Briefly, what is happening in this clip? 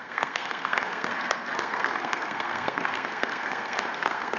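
Audience applauding.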